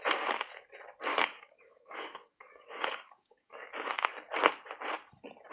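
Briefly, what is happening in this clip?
Block ice coated in matcha powder being bitten and chewed, crunching in the mouth: an irregular run of sharp crunches with short pauses between them.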